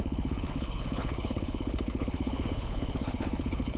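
Dirt bike engine running at a fairly steady speed while being ridden along a trail.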